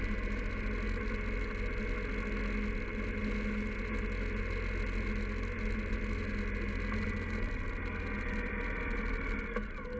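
Indian Scout motorcycle's V-twin engine running at a steady pace on the road, with wind noise over the microphone. The level dips briefly near the end.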